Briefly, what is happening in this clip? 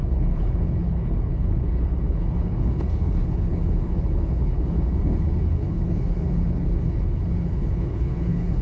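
Toronto subway train running through a tunnel, heard from inside the car: a steady, loud rumble of wheels on rail and traction motors, with a faint steady whine.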